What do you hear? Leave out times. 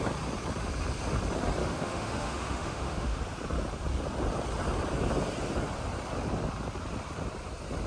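Wind rumbling on the microphone over the wash of ocean surf on a beach.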